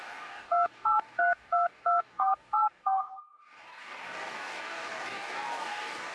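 Touch-tone telephone keypad dialing: eight short dual-tone beeps, about three a second, the last one held briefly. Crowd noise comes back in after the dialing.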